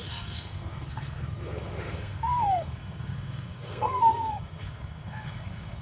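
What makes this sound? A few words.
rustling foliage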